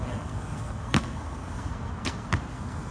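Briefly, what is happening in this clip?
A basketball bouncing on a hard court: four sharp bounces at uneven spacing over a steady low background rumble.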